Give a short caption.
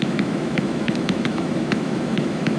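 Stylus tip tapping and scratching on a tablet's glass screen during handwriting.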